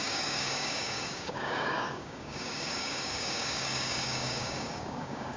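A man blowing his breath steadily through a bagpipe moisture-control canister rig and its corrugated hoses, a faint airy hiss in two long blows with a quick breath in about one and a half seconds in. No reed or drone sounds.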